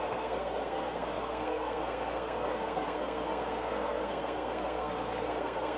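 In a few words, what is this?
sewing machine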